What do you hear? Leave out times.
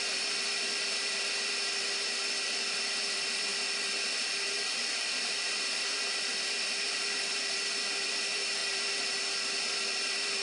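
CNC milling machine spindle running steadily while a small cutter engraves lettering into a wooden base, a constant high whine over the hiss of cutting.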